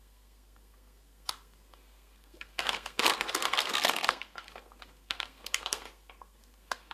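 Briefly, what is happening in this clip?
Crinkly foil snack bag of Takis tortilla chips being handled and crinkled.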